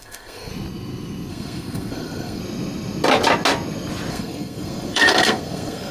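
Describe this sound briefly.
Propane camp stove burner running with a steady hiss, with a few sharp metal clanks on the stove's grate.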